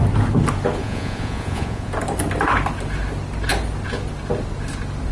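Scattered light clicks and small knocks from parts being handled inside an opened front-loading washing machine, with one brief high metallic ting a little over three seconds in.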